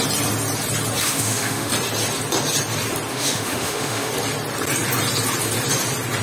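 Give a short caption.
Kitchen clatter: utensils knocking and clinking against pots and dishes, several sharp clacks scattered over a steady background hiss.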